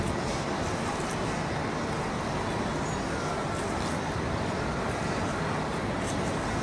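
Steady outdoor rumble of city traffic and harbour noise, even and unchanging, cutting off suddenly near the end.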